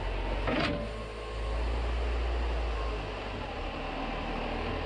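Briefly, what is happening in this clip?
Massey Ferguson tractor's diesel engine running steadily as its front loader works straw bedding, the low drone dipping briefly now and then.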